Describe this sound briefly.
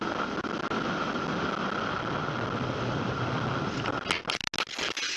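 Motorcycle on the move, heard from a camera on the bike: steady wind rush and engine noise.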